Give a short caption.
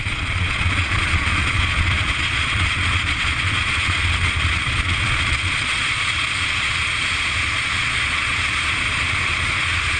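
Loud, steady rush of airflow over a helmet-camera microphone during a BASE jump freefall.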